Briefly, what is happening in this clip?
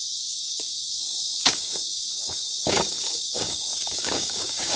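A steady, high insect chorus.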